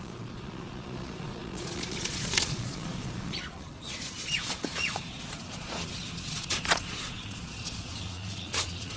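Hands crushing and crumbling dried clumps of brown dirt, with a few sharp crunches as the lumps break and dry grit pattering down into the loose soil.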